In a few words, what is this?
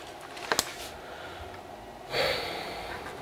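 breathing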